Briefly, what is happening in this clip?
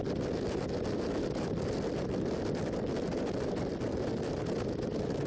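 Wind rushing over the microphone of a motorcycle-mounted camera at a steady cruising speed, with the motorcycle's engine and road noise blended in underneath. It is a loud, even rush that does not change.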